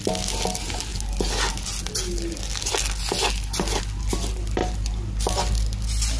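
Wooden spatula stirring melting jaggery in an aluminium karahi, giving irregular scrapes and clicks against the pan, over a low steady rumble.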